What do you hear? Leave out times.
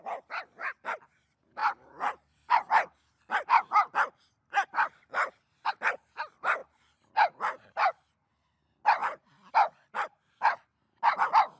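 A dog barking over and over in quick runs of short, sharp barks.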